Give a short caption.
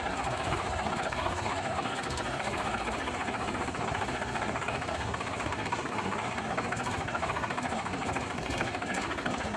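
Indo Farm 3048DI tractor's direct-injection diesel engine running steadily.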